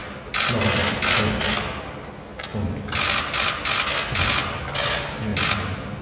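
Press photographers' camera shutters firing in rapid overlapping bursts of clicks, several bursts a second or so apart.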